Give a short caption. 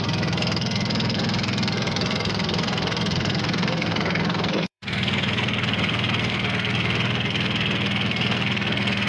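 A small boat's motor running steadily under way, a low engine drone over the rush of water along the hull.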